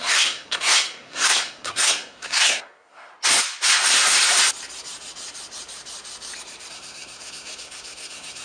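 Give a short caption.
Hand-scraping a wooden hammer handle.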